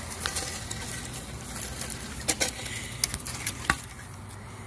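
Footsteps on dry, cracked dirt, with the phone rubbing and knocking in the hand and a few sharp clicks, over a steady low rumble.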